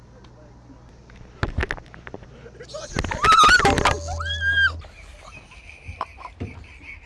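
A woman cries out and laughs in a loud burst about two and a half seconds in, startled. Just after it comes a short horn-like tone.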